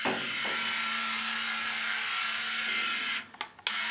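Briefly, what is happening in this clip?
Tiny electric propeller motors of a 12 cm remote-control toy submarine whirring as it churns through bathtub water.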